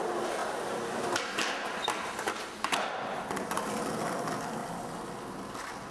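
Skateboard wheels rolling on asphalt, a steady rolling noise that slowly fades, with a few sharp clacks from the board about one and two and a half seconds in.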